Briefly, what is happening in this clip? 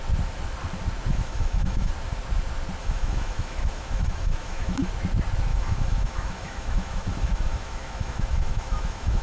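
Handling noise as hands work a stretchy headband onto a silicone reborn doll's head: low, irregular bumps and rustling.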